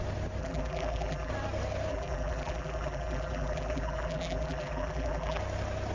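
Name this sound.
boat engine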